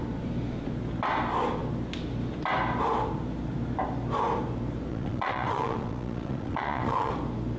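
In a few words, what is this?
weight machine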